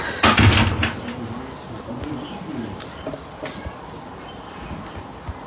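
Phone being handled on a livestream: a few bumps and rustles against the microphone in the first second, then quiet room tone with a few faint ticks.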